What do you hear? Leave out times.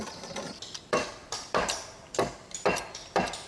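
Chopping wood with an axe.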